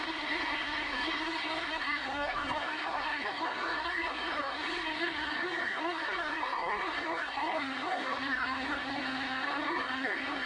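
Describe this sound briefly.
Galaxy DX-2547 CB base station's speaker receiving a distant station.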